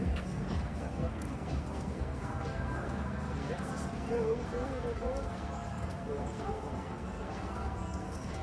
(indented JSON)
{
  "title": "berlin, oranienstraße: 1st may soundwalk (2) - the city, the country & me: 1st may soundwalk (2)",
  "date": "2011-05-01 23:28:00",
  "description": "1st may soundwalk with udo noll\nthe city, the country & me: may 1, 2011",
  "latitude": "52.50",
  "longitude": "13.43",
  "altitude": "39",
  "timezone": "Europe/Berlin"
}